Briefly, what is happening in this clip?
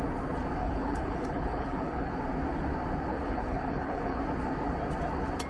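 Steady cabin drone of an Airbus A321 in flight, engine and airflow noise heard inside the cabin.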